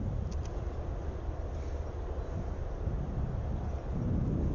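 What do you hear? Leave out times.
Wind buffeting the microphone.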